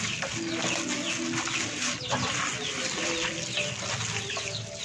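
Chickens calling: many short, high, falling chirps several times a second, with some lower clucking notes.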